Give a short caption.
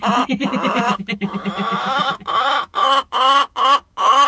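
Hen calling over and over.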